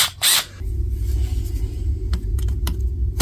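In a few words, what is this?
power drill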